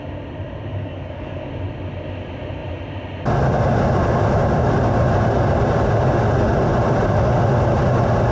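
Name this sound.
jet aircraft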